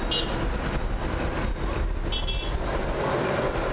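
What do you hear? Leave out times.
Jet engines of a Boeing 787-10 (Rolls-Royce Trent 1000) running as the airliner taxis on the runway: a steady, loud rumble and whine.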